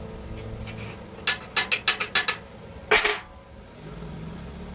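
Steel pieces clinking and knocking against each other: a quick run of five sharp clinks, then one louder ringing knock about a second later.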